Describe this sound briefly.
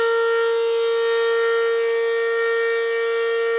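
ACA Banshee 115 outdoor warning siren sounding its steady full-alert test signal: one held pitch that does not rise or fall, with slow, slight swells in loudness.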